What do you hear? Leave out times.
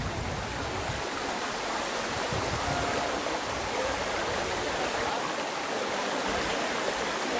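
Steady rush of flowing water, like a stream or small waterfall.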